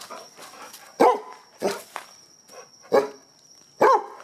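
Dog barking in play: about five short, sharp single barks, roughly a second apart.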